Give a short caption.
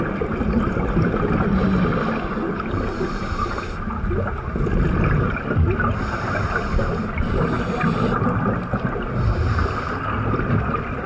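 Scuba breathing heard underwater through a camera housing.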